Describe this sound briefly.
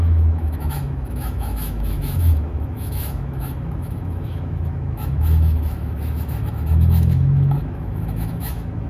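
Drawing strokes scratching on sketchbook paper, steady and continuous. Several low rumbling swells come and go in the first two-thirds.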